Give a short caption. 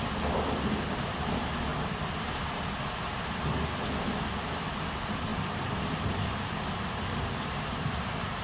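Steady rain during a thunderstorm.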